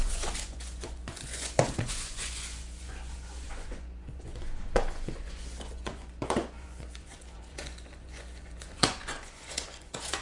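Plastic shrink wrap being torn and crinkled off a sealed cardboard trading-card box, with the box handled and opened: several short bursts of rustling, the loudest near the start.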